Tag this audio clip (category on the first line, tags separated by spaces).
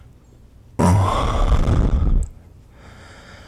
Sound effects > Human sounds and actions
erotic hot male moan Nsfw